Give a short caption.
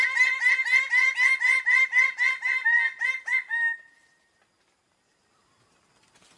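Bird-of-paradise calling in loud runs of rapidly repeated notes.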